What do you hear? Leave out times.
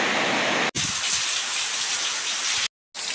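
Water rushing over a river cascade, cut abruptly to heavy rain falling.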